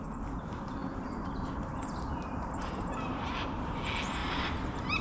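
Birds calling faintly along the river over a steady low background rumble, with one short, louder bird call near the end.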